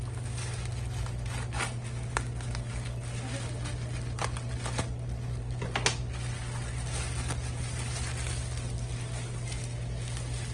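Bubble-wrap plastic mailer crinkling and rustling as it is cut open with scissors and pulled apart, with several sharp crackles scattered through the first half.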